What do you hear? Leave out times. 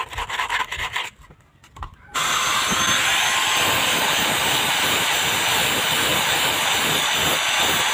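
Rapid back-and-forth hand scrubbing of a rusty steel rod, in uneven runs of quick strokes with short pauses.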